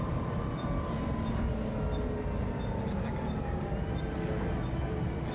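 A bus in motion, heard from inside the passenger saloon: steady engine and road rumble with a drivetrain whine that slowly shifts in pitch as the speed changes. A faint regular tick repeats about every two-thirds of a second.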